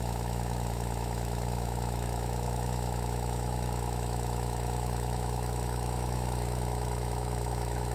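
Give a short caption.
BMW 335i's N54 twin-turbo inline-six idling just after start-up, heard at the tailpipes through a freshly fitted VRSF 3.5-inch stainless catback exhaust with muffler.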